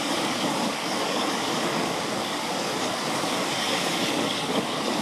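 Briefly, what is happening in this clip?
Small waves lapping and washing steadily over a shallow sandy shore.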